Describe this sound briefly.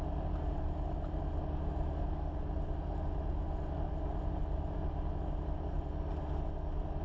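Light aircraft's piston engine and propeller running steadily, heard from inside the cockpit.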